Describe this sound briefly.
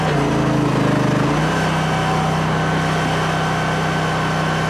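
Honda gasoline engine of a Brute Force 20-24 hydraulic log splitter running steadily. Its pitch sags briefly several times as the hydraulics take the load of a split. Wood cracks, and split pieces clatter onto the pile.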